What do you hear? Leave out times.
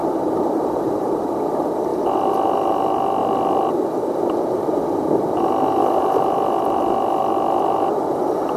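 Water sloshing and lapping around a camera held at the sea surface, a steady rushing noise.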